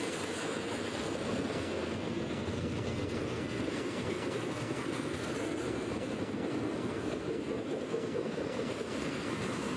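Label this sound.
freight train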